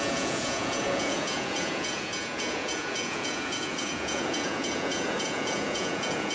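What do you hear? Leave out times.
Level crossing bells ringing rapidly and evenly.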